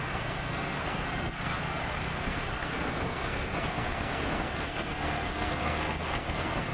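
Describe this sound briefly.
Motorcycle engine running at riding speed, with wind and road noise and other vehicles' engines close by.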